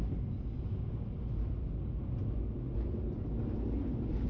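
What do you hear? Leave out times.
Steady low rumble of a moving train heard from inside an executive-class passenger coach, the wheels running on the rails, with a few faint clicks.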